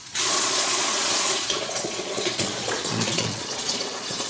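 Kitchen tap turned on, water running steadily into a metal bucket held under the spout to fill it, starting about a third of a second in.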